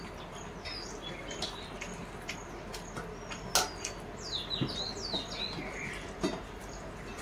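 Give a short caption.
Eating by hand from steel plates: scattered soft clicks and smacks of chewing and fingers working rice on the plates.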